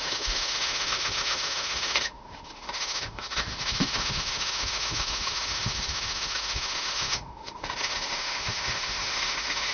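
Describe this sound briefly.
Hand tools working the screws out of a wooden cleaver handle: scattered sharp metal clicks and taps over a faint steady whine.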